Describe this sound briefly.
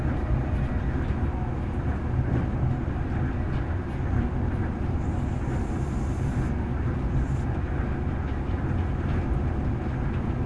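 Onboard running sound of a Tokyo Monorail 10000 series train cruising along its guideway: a steady, loud low rumble from the rubber-tyred running gear on the concrete beam.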